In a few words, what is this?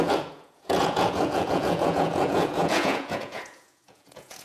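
hand saw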